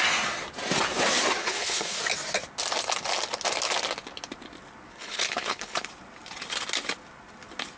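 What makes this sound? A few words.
plastic bricks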